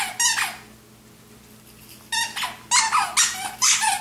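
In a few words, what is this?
squeaky toy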